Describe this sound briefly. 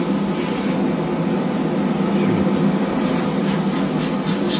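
Airbrush spraying paint in a string of short hissing bursts.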